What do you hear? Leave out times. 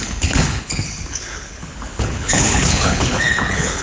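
Indoor football in a sports hall.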